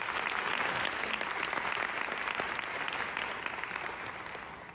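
Audience applauding, a dense patter of many hands clapping that gradually fades away over the last couple of seconds.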